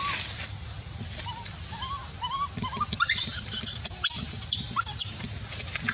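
Baby monkey calling: a few faint short squeaks at first, then a burst of loud, high-pitched squeals and screams about halfway through, over a low rumbling background noise.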